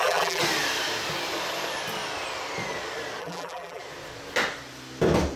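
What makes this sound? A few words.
vacuum cleaner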